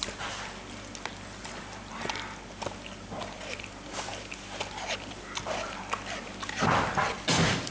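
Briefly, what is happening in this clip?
A dog licking and chewing a piece of raw meat, with many small wet clicks and smacks.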